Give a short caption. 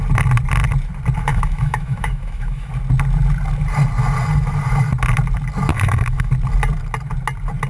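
Wind noise on the microphone and water rushing along the hull of a C&C 31 sailboat under way.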